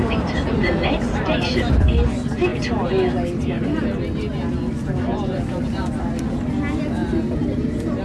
Soundscapes > Urban
London Tube Sounds
Recorded this on the tube back home, you'll hear the iconic London's underground chaos.
Announcement, Record, Station, Tube, Urban